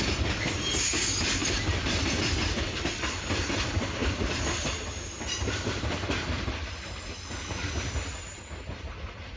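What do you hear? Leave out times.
Freight train rolling past, its wagons' wheels rumbling and clattering on the rails.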